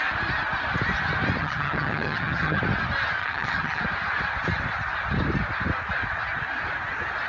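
A huge flock of migrating birds calling all at once, a continuous massed din of overlapping honking calls. A few low rumbles come through underneath.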